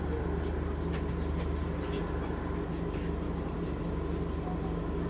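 Scania N230UD double-decker bus's five-cylinder diesel engine idling steadily, heard from inside the bus, with a few faint clicks.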